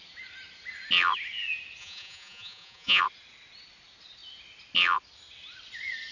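Added background soundtrack of bird-like chirps and twitters, with a sharp falling 'boing'-like sweep repeating about every two seconds, four times.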